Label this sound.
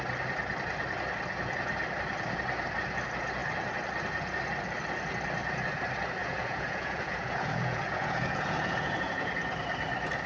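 truck engine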